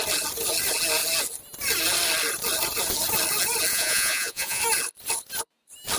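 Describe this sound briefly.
Small cordless rotary tool spinning a mini circular saw disc as it cuts a groove into PVC pipe: a high motor whine with a rasping hiss, its pitch wavering as the blade bites, broken by abrupt short gaps several times.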